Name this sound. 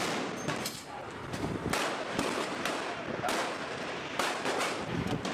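sniper rifle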